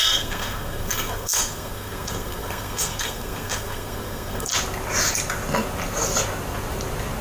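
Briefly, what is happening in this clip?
Close-miked eating of boiled seafood by hand: wet lip smacks, sucking and chewing, heard as scattered sharp clicks.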